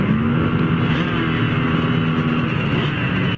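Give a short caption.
A pack of off-road motorcycles idling and revving together at a race start line.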